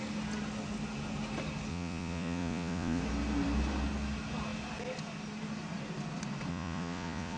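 Road traffic noise heard from inside a car cabin: a steady low hum with a rumble that swells for a second or so midway, as if a vehicle passes.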